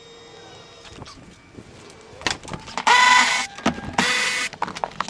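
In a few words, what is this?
power tool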